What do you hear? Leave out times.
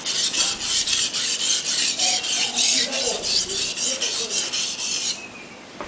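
A kitchen knife blade scraping back and forth on a wet whetstone in quick, even strokes, with two brief pauses.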